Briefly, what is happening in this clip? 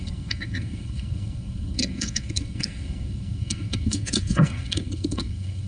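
Small metal clicks and clinks of steel knife blades, spring and brass liners being handled and fitted together.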